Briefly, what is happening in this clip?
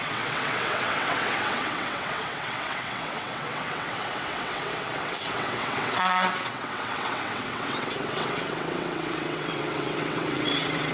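Road traffic at a railway level crossing.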